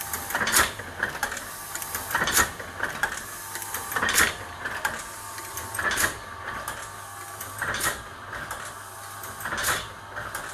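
Thompson automatic platen printing press running empty, driven by a single-phase electric motor: a loud clack about every two seconds as the press cycles, lighter clicks between, over a steady motor hum.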